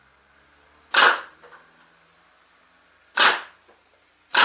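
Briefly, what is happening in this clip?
Proto Matrix Rail (PMR) 2011 paintball marker, fitted with a 360 QEV, firing three single shots on compressed air. Each shot is a sharp pop with a short echo.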